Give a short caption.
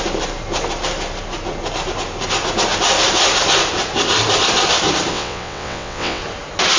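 A stiff bristle brush scrubbing oil paint into a stretched canvas with rapid back-and-forth strokes, a dry, scratchy rubbing.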